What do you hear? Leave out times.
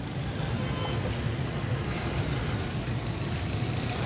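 Steady road-traffic noise with a low, continuous engine rumble from passing vehicles.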